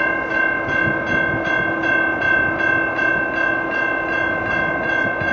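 CN freight locomotive's multi-chime air horn held in one long steady chord that cuts off near the end, over the rumble of the passing train. The uploader describes the horn as fouled.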